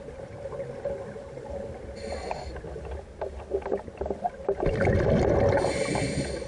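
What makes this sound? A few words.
water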